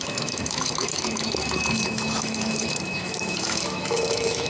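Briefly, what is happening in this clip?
Water running from an outdoor spigot into a small plastic sprayer bottle, splashing and trickling steadily as the bottle fills.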